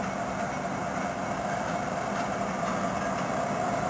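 An approaching diesel locomotive-hauled train: a steady engine and rail rumble that grows slightly louder as it nears.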